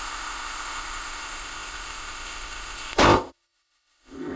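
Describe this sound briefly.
A quick swish.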